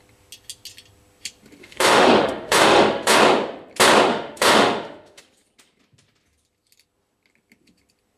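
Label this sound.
pistol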